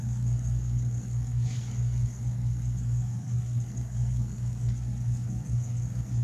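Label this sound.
hum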